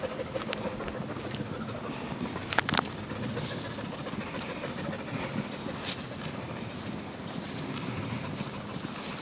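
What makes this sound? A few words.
horse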